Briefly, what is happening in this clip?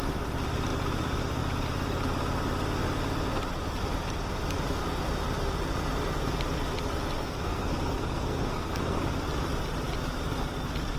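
Cruiser motorcycle's engine running steadily while riding along at road speed, heard from on the bike.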